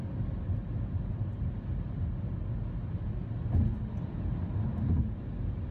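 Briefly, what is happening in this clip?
Steady low road and engine rumble inside a car's cabin while driving at highway speed.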